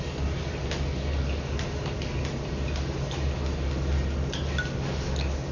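Person eating dumplings by hand: irregular soft clicks of the mouth while chewing and of fingers on the food, over a steady low hum.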